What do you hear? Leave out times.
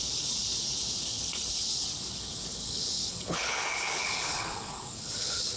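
A man breathing hard through a set of bodyweight pistol squats.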